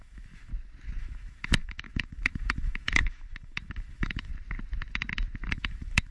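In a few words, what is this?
dog harness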